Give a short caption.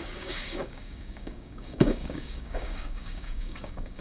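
Cardboard packaging being handled.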